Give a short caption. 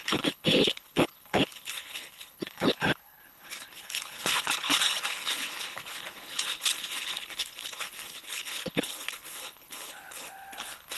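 Rustling and crackling of large sunflower leaves and stalks, with a few sharp snaps as sunflower heads are cut off.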